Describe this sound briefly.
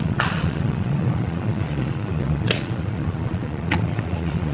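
A few sharp taps and knocks on a wooden boat deck as a sea snake is handled and laid out under a knife, about four in all, over a steady low hum.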